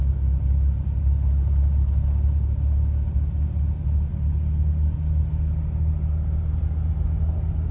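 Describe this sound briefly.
Engine and road noise heard inside a moving car's cabin.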